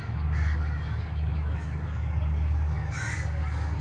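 Two short bird calls, the louder about three seconds in, over a steady low rumble.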